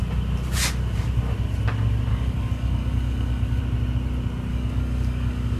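Steady low hum of indoor room tone, with a short rustle about a second in and a faint click near two seconds.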